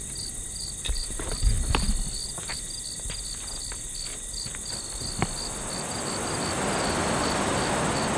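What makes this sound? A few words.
cricket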